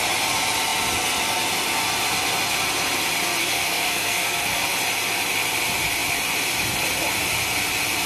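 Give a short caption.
Large band sawmill blade cutting lengthwise through a coconut-palm (glugu) log: a steady, unbroken hiss and whine of the blade in the wood.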